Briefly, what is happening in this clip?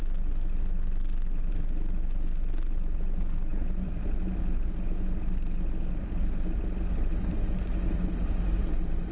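Single-engine Cessna's piston engine and propeller running at low taxi power, a steady low drone.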